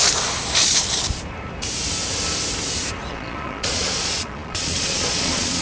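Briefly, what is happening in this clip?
Airbrush spraying paint with a steady high hiss.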